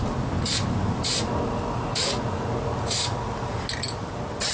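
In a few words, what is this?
spray can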